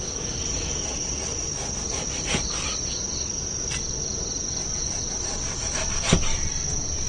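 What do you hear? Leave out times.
A knife knocking on a wooden chopping board in irregular strokes as frozen beef is cut into thin slices.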